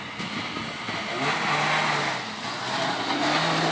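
Suzuki Samurai 4x4's engine revving under load as it climbs a steep dirt slope, the revs rising twice, with a rushing noise.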